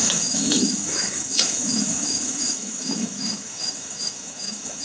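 Crickets chirping: an evenly pulsed high chirp about two and a half times a second over a steady high-pitched trill. A single sharp click about one and a half seconds in is the loudest sound.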